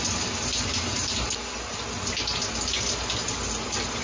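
Running water: a steady splashing hiss with brief louder splashes every so often.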